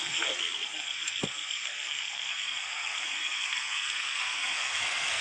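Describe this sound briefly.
Water rushing steadily along a narrow channel.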